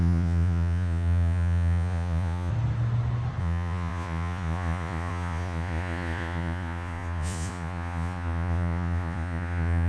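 Heavy dump truck's diesel engine idling with a steady low hum, and a short hiss about seven and a half seconds in.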